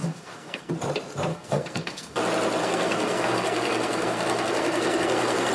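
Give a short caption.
Drill press running.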